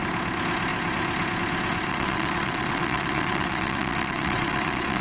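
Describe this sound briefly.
Caterpillar 3054T four-cylinder turbo diesel of a 2004 Cat 420D backhoe running steadily at an even idle.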